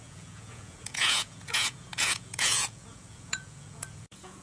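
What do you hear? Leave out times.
Metal spoon scraping chili paste out of a stone mortar and off against a ceramic bowl, in three runs of quick short scrapes.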